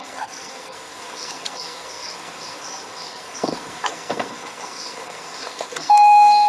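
Doorbell chime ringing a two-note ding-dong near the end, set off by a dog at the door's bell device; the first note is high and is followed by a lower one. Before it, birds chirp faintly and a few soft knocks sound about three and a half seconds in.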